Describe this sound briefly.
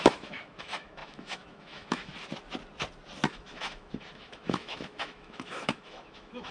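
Tennis rally in doubles: rackets striking the ball and the ball bouncing, with players' footsteps on the artificial court in between, making an irregular string of sharp pops and taps.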